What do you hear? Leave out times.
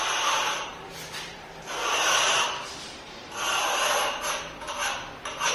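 Hand rubbing strokes along a granite strip, stone scraping under the hand.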